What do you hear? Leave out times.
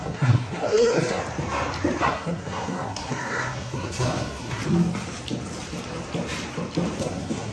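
A litter of 3.5-week-old puppies lapping and slurping thin, milky puppy mush from stainless steel saucer feeders: a busy run of small wet clicks.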